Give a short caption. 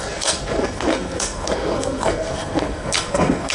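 Close-miked eating sounds: chewing, biting and lip smacks while eating with the fingers, heard as irregular sharp clicks and smacks throughout.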